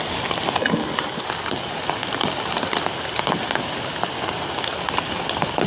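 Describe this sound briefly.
Rain falling on leaves and branches: a steady patter with scattered sharp drop clicks.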